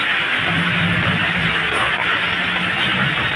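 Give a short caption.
Steady rain falling on clay-tile roofs and a wet paved lane.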